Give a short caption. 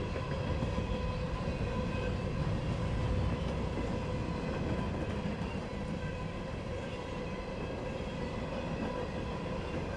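Freight train of covered hopper cars rolling past at speed.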